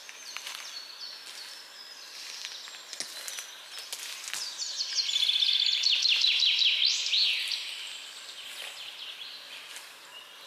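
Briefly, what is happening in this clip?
A songbird singing.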